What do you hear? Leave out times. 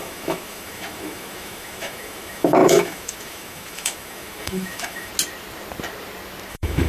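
Small clicks and taps of toy car parts being handled and set down on a cloth.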